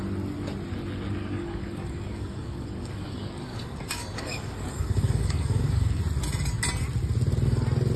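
Motorcycle engine running close by, getting louder about five seconds in, over a faint sizzle of roti frying on a flat griddle. A few sharp clicks are heard around the middle.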